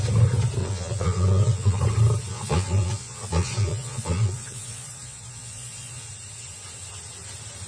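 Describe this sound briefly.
Lions snarling and roaring in a fight, as the pride attacks an intruding young male.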